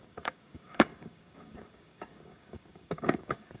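Scattered clicks and light knocks of the camera being handled and tilted, the sharpest about a second in and a short cluster near the end.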